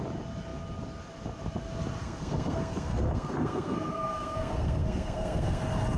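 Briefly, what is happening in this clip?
Jet airliner engines.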